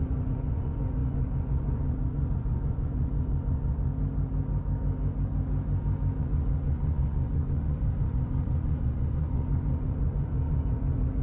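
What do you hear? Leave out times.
Steady machinery drone from a large container ship underway: an even, unchanging hum over a fast low throb.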